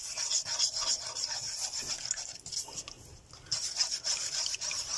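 Wooden stick stirring glue as it thickens into sticky slime in a nonstick pan, making uneven wet scraping strokes that ease off for a moment about halfway through.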